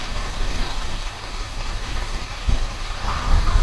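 A pause with only quiet room tone: a steady low hum and faint hiss, with one soft click a little past the middle.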